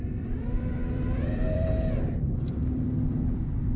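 Tow truck's engine running with a steady low rumble. A brief pitched sound rises and falls about one and a half seconds in, and there is a sharp click a little later.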